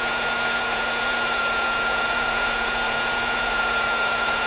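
Handheld electric heat gun running steadily, its fan blowing with a steady high whine, as it shrinks heat-shrink butt splice connectors on wiring.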